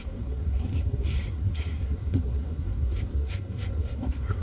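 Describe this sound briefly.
Supply single-edge injector razor scraping through lathered stubble under the nose and around the mouth: a series of faint, short, irregular scratchy strokes.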